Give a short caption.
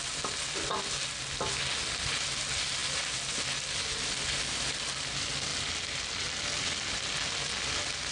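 Diced carrots and sweet corn sizzling steadily as they stir-fry in a wok. A spatula repeatedly clicks against the pan while stirring, mostly through the first two-thirds.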